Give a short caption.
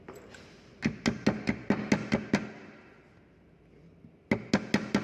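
Plastic-faced mallet tapping a steel feather key into the keyway of a centrifugal pump shaft.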